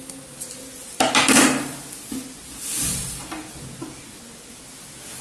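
A few faint clicks and rustles of hands handling cotton fabric and a plastic disposable lighter while the thread ends are singed, with a louder cluster of sharp clicks about a second in.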